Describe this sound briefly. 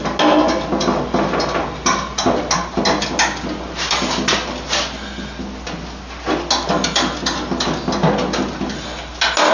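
Pitted steel sheet of a bin clanking and scraping as the panels are worked together and held with a locking clamp.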